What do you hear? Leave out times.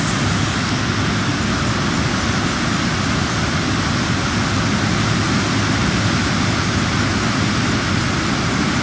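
Floodwater rushing steadily down a swollen creek, a constant even noise with no breaks.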